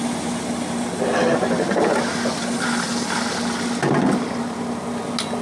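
Hand working the control knob on a Fleck water-treatment control valve to set it back in service: a short knock about three and a half seconds in and a sharp click near the end, over a steady low hum.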